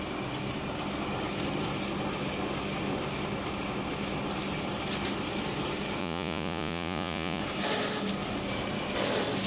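Commercial strip-cut paper shredder running and cutting a stack of paper into strips: a steady motor hum and high whine over the dense rasp of paper being cut. Brief louder surges of cutting come right at the start and again near the end.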